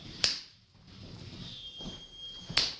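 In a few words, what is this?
belt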